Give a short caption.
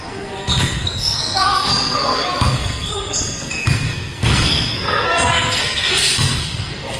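Volleyball play on a hardwood gym court: repeated sharp smacks of the ball off players' hands and forearms and bounces on the floor, among the players' calls and chatter, echoing in the large hall.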